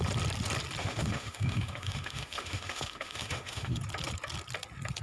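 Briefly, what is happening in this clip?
Wind buffeting the microphone of a camera on a moving bicycle, with tyre and road noise.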